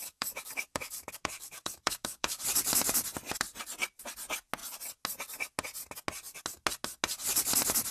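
Chalk writing on a chalkboard: quick scratchy strokes with short gaps, with two longer runs of steady scratching about two seconds in and again near the end.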